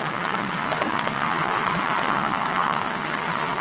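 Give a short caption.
Miniature railway train running steadily, heard from its rear carriage: an even rolling noise of the carriages on the track behind a small steam locomotive.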